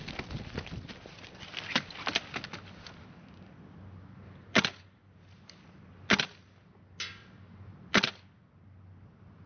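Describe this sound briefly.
Gas blowback airsoft rifle firing.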